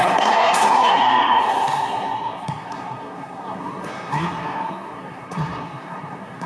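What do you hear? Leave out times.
Racquetball rally: the rubber ball cracks off racquets, walls and floor again and again, each hit ringing and echoing around the enclosed court.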